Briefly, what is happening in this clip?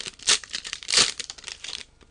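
Cellophane wrappers of Bowman baseball card value packs crinkling and tearing as they are ripped open and handled, in irregular bursts.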